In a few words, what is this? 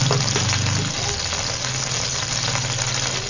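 frying butter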